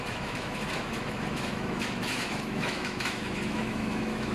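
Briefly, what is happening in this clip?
Corrugated metal slats of a manual roll-up shutter rattling and clanking continuously as the curtain is pulled down off its roll, with many sharp clacks throughout.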